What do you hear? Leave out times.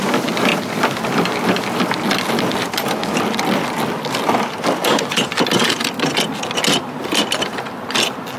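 Fiamma wind-out awning on a motorhome being wound in by hand with its crank handle.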